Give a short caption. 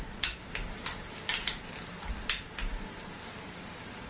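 Socket wrench working the nuts on a Fiat 500 engine's cylinder head: irregular metallic clicks and clinks of the ratchet and socket, with low knocks as the parts are handled.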